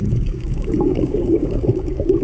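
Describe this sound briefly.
Muffled underwater water noise heard through a GoPro's waterproof housing: a low, uneven churning and sloshing with faint scattered clicks.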